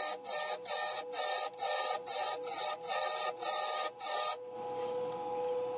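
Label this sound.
wood lathe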